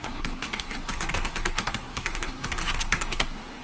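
Computer keyboard keys clicking in quick runs as a password is typed and then typed again to confirm it, with a short pause about two seconds in.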